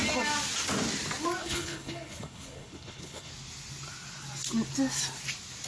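A woman says "yeah" and laughs, then a few sharp clicks and knocks with a faint low steady hum underneath.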